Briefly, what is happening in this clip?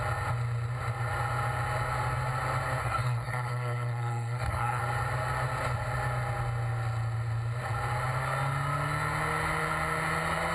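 Onboard sound of a BMW S1000RR's inline-four sport-bike engine running on track, with wind noise.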